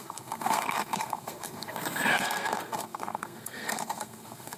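A small diecast-car packaging box being handled and pushed shut by hand: scattered light clicks and crinkling, a little louder about two seconds in.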